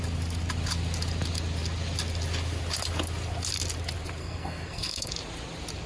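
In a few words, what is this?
engine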